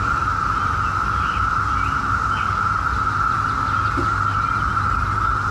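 Chorus of Brood X periodical cicadas: a continuous, steady drone held at one pitch.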